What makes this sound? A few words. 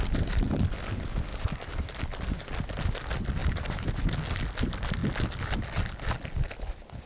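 footsteps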